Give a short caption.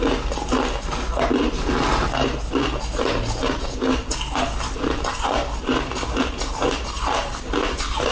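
Shaved ice being bitten and chewed close to the microphone: a dense, continuous run of crisp crunching crackles.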